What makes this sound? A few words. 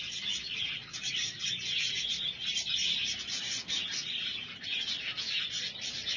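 budgerigar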